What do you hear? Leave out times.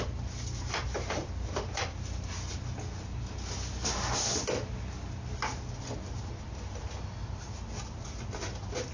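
Hands working parts loose from a dirt bike's frame during a teardown.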